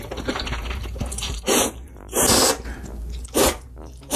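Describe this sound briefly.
A person slurping spicy ramen noodles from chopsticks, with wet chewing between slurps.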